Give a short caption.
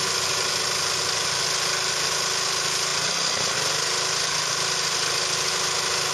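Pressure washer running steadily, its motor and pump humming under the constant hiss of the water jet spraying onto a tarp.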